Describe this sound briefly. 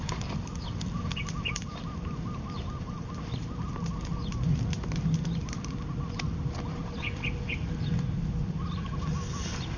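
Outdoor field ambience.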